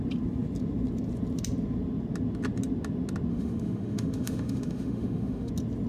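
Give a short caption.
Irregular light clicks and ticks as a small screwdriver works the screws out of a Logitech G703 mouse's plastic shell and the tiny screws are set down, over a steady low hum.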